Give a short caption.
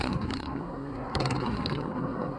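Inside the cabin of a ZVW30 Toyota Prius race car on the move: its 2ZR-FXE 1.8-litre four-cylinder engine running under steady road and tyre noise.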